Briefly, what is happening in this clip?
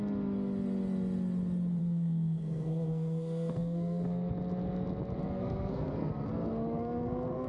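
Sport bike engine heard from on board at track speed over heavy wind rush.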